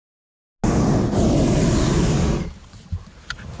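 Hot air balloon's propane burner firing: a loud, steady roar that starts abruptly about a second in and cuts off about two seconds later.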